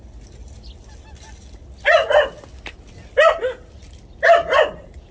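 Dog barking: three double barks a little over a second apart, starting about one and a half seconds in.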